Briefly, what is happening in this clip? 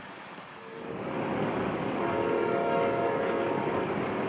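Freight train of covered hopper cars rolling past close by.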